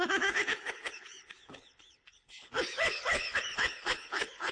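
A woman laughing in quick, high-pitched pulses, in two bouts: a short one at the start and a longer one from a little past halfway.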